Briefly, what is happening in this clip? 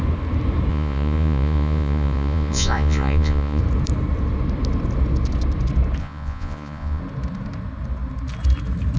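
Road and engine noise heard inside a car's cabin at highway speed: a steady low rumble.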